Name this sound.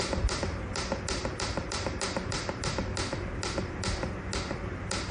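appliance button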